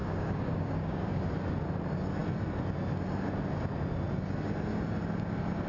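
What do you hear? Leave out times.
Snowmobile engine running steadily while the sled is under way, its note rising and falling a little in pitch with the throttle.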